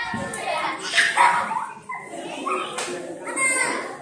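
Young children chattering and calling out together in a crowd, with a louder cry just over a second in.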